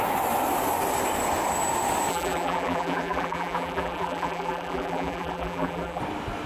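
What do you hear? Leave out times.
A CP Intercidades train, a red electric locomotive hauling a rake of coaches, running past along the platform.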